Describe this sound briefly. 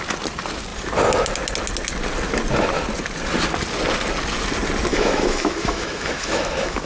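Enduro mountain bike rolling along a leaf-covered dirt trail, tyres rustling and crackling over dry leaves.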